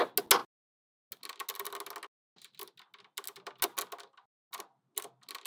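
Small magnetic balls clicking and snapping together in quick clusters of sharp clicks, separated by short silent gaps.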